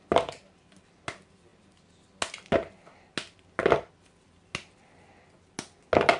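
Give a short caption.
A bar of white chocolate snapped apart by hand, about fifteen sharp, irregular cracks as squares break off and drop into a plastic bowl.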